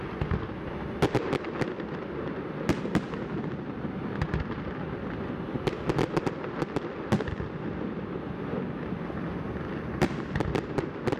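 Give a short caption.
Aerial fireworks display: many shells bursting in quick succession.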